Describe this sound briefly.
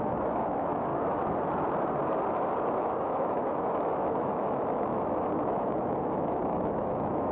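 Model rocket flight heard through the rocket's onboard camera.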